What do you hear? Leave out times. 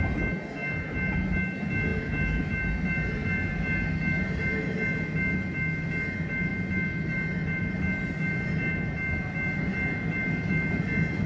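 Empty freight well cars rolling past at track speed: a continuous low rumble and rattle of wheels on rail.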